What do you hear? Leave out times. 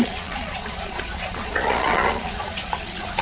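Silver paint mixed with clear coat being stirred in a plastic cup with a metal ruler: faint liquid stirring and scraping over a steady low hum.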